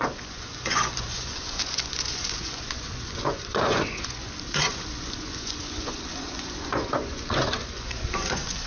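Chicken leg quarters sizzling steadily on a charcoal grill grate over hot coals, with about nine sharp clicks and knocks scattered through it, the loudest about half a second and three seconds in.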